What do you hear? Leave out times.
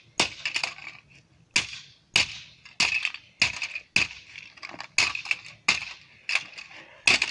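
Repeated hatchet blows smashing a plastic toy gun against asphalt.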